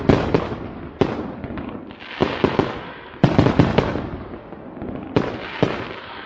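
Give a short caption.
Aerial fireworks display: a long run of sharp bangs from bursting shells and cake batteries, several close together at times, with crackling between the bangs.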